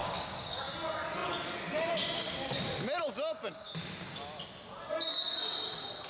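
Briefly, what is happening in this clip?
Basketball game in a gym: a basketball bouncing on the hardwood floor, with spectators shouting and cheering.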